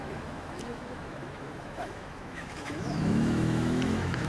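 Street traffic noise, with a vehicle engine growing louder about three seconds in as it passes close by.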